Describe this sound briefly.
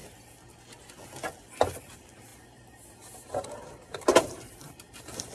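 Handling noise from removing a car's rear bench seat.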